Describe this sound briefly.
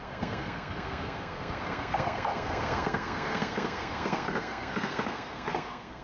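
Electric trains running through on several tracks.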